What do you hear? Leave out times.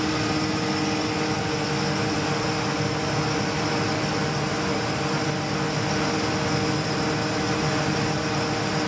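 Engine-driven Metax MP7 high-pressure pump unit running steadily under pressure.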